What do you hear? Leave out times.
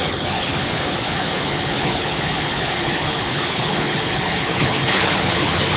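Coin-operated rice polishing machine running steadily as it mills brown rice, a constant whir mixed with the hiss of freshly polished rice streaming into its stainless-steel hopper.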